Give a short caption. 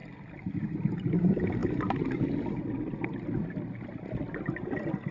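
Scuba diver breathing through a regulator underwater.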